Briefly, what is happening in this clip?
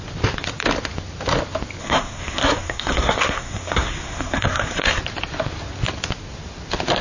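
Kittens pawing and scrambling over a plastic-wrapped pack of soda bottles, making irregular crinkling and crackling of the plastic wrap with scattered sharp taps.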